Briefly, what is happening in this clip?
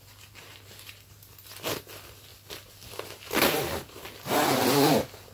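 The long front zip of a shiny nylon down coat being done up: a few small clicks and rustles as the ends are fitted together at the hem.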